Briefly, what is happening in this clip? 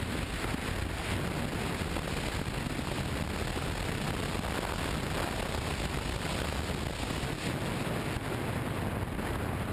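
BMW F 800 GS motorcycle riding along a dirt road: a steady rush of wind over the microphone with the engine and tyres underneath.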